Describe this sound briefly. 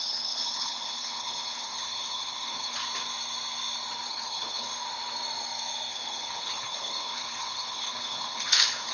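Compressed air from a leak-down tester hissing and whistling out of a Honda CB550 cylinder while the engine is turned over by hand toward top dead center; the whistle's pitch shifts as the engine turns.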